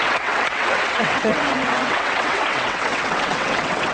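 A studio audience and panel applauding, a dense, steady round of clapping, with a voice briefly audible under it in the middle.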